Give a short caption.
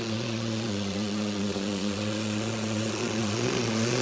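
Super Sport pulling tractor's diesel engine running loud with a deep, wavering note.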